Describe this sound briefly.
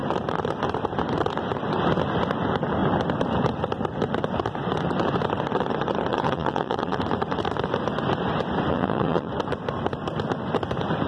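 Fireworks display at full barrage: a dense, unbroken stream of bursting shells and crackling stars, many going off at once.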